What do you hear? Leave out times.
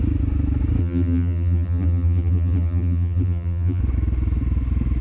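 Small motorcycle engine running under way, steady throughout, with its note swelling briefly a few times.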